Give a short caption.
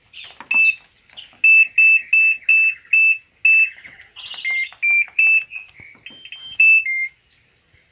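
Top-loading washing machine's control panel beeping as its buttons are pressed: a run of short beeps at one pitch.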